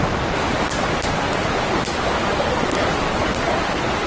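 Wood campfire crackling: a few sharp pops, the loudest about one and two seconds in, over a steady soft hiss.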